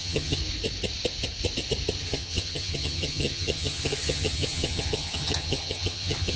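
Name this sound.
firework fountain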